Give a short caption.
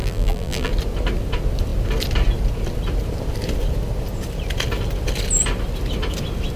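Small birds pecking seed off a snowy wooden rail close to the microphone: a scatter of light taps throughout.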